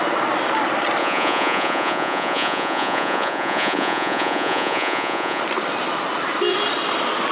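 Steady outdoor background noise with a few faint, brief clicks scattered through it.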